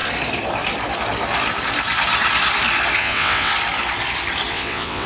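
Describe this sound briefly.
Two-wheel walking tractor (power tiller) with a single-cylinder diesel engine running steadily under load as its wheels work through a flooded, muddy paddy.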